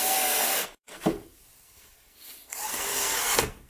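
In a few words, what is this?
cordless drill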